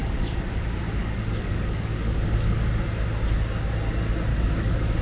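Low steady rumble of motor traffic with a deep engine hum, growing slightly louder toward the end.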